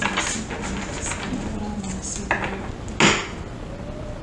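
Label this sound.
playing cards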